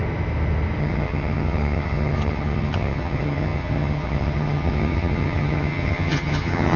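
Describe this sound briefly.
Steady loud drone of a cargo ship's engine-room diesel machinery.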